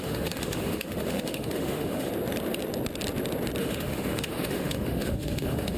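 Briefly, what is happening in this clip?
Storm-force wind buffeting the microphone in a steady loud roar, with hailstones hitting the car's roof throughout in a dense spatter of impacts.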